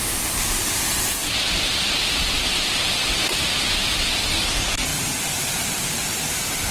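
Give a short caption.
Steady rushing hiss of a waterfall, its level shifting a few times.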